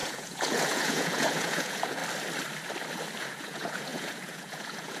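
Water sloshing and splashing around a person's legs as they wade through shallow marsh water. It fades gradually as the wader moves away.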